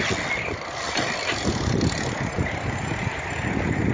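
BMX bike tyres rolling over a concrete skatepark bowl, with a sharp click about a second in.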